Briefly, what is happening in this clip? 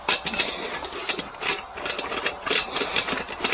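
Wrench turning on the threaded neck fitting of a water heater's expansion tank.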